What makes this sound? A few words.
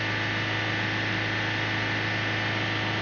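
car engine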